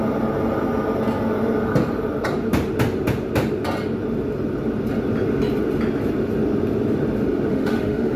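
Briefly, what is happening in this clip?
Gas wok burners and the range hood's extractor running with a steady rush and hum, while a metal ladle repeatedly clanks and scrapes against a wok.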